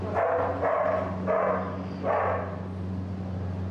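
A dog barking four times in quick succession, over a steady low hum.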